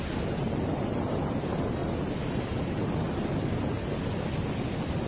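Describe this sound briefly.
Steady, heavy rush of water pouring through a dam's crest gate that was left open when its chain link broke, with wind buffeting the microphone.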